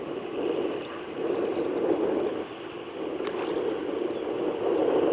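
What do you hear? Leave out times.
Small choppy waves lapping and sloshing against a kayak hull, swelling and easing unevenly.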